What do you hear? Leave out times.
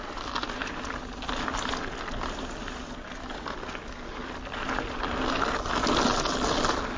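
Ibis Ripmo full-suspension mountain bike descending loose dry dirt singletrack: the knobby tyres crunch and hiss over dirt and gravel, with many small clicks and rattles from the bike and a steady low rumble underneath.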